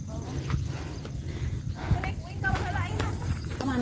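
Footsteps on a dirt path, a few soft irregular steps, with faint voices in the background.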